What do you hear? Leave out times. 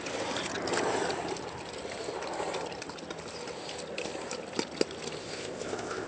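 Several pigs eating at feed pans: an irregular, wet sound of chewing with small scattered clicks.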